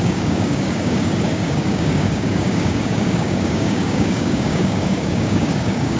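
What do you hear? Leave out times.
River water pouring over a low, wide waterfall ledge into churning white water: a loud, steady rush.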